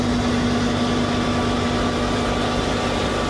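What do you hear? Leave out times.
Fendt 1167 track tractor's diesel engine idling steadily, with a constant hum over a broad hiss.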